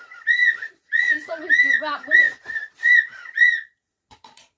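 Plastic toy whistle blown in a string of short, shrill toots, about two a second, stopping about four seconds in.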